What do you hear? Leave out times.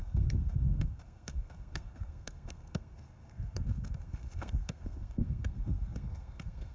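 A soccer ball being juggled.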